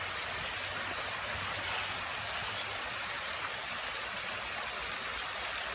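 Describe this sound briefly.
Shallow stream rippling over stones, with a steady, high-pitched chorus of insects over it.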